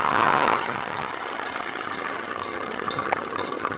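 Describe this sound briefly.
A car drives past close by.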